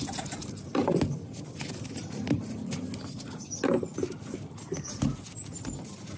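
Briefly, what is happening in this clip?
Hand tools and small metal parts clinking and knocking against an old electric motor's casing as its terminal box and wiring are taken apart by hand. A handful of sharp clicks are spread through, with softer scraping and rustling in between.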